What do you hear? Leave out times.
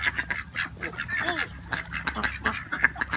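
A flock of mallards and white domestic ducks quacking, a dense chatter of short calls.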